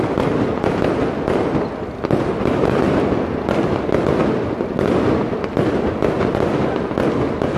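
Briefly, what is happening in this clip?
Aerial fireworks display.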